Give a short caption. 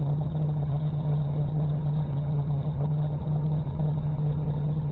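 A vehicle engine running steadily at cruising speed over a constant rushing road noise.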